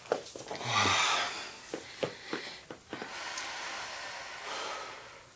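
Heavy breathing and forceful exhales of people straining through flutter kicks, with a short grunt about half a second in and a few soft clicks in the first half.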